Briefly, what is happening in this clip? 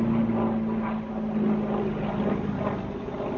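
Class 73/9 electro-diesel locomotives running on their MTU diesel engines as the test train moves away: a steady engine drone whose pitch sinks slowly.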